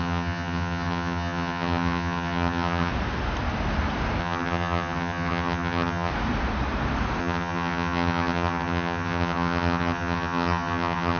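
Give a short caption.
City street traffic noise: a steady wash of cars passing on nearby roads.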